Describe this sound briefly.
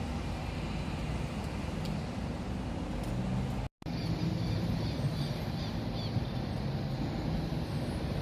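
Steady road-traffic noise from the streets below: a low rumble of car engines and tyres.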